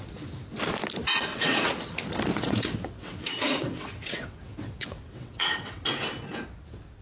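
Crinkling and rustling of candy packaging handled close up, in irregular sharp crackles. They are densest about half a second in, then thin out to scattered crackles before going quiet near the end.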